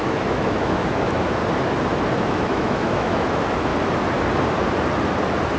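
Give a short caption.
Steady rushing of a mountain river flowing through the gorge, an even noise with no breaks.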